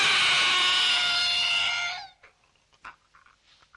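A woman's long, high-pitched scream lasting about two seconds, dropping slightly in pitch just before it breaks off. Faint scuffling and breathing noises follow.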